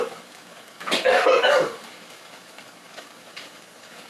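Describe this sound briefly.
A man coughing in three harsh bouts.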